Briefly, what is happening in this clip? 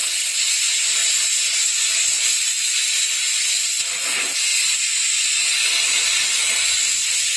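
Gas torch flame hissing steadily as it melts a tubular lead-acid battery's plate lugs into their lead connecting strap.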